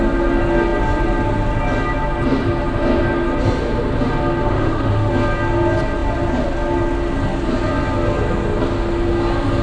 cologne, am hof, domglocken
domglocken abends reflektiert vom carlton haus inmitten des regen altstadtpublikum verkehrs
soundmap nrw - weihnachts special - der ganz normale wahnsinn
social ambiences/ listen to the people - in & outdoor nearfield recordings
am hof, vor carlton haus